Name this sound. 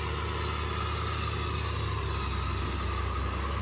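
tractor engine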